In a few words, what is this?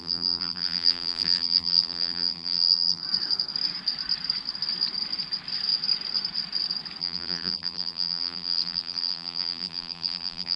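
crickets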